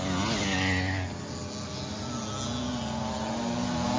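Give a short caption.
Small two-stroke engines of racing motorized bicycles running hard, several at once. Their pitch swings up and down as they rev and pass.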